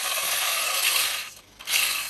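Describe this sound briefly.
Drill press running steadily as its bit cuts through a small steel plate.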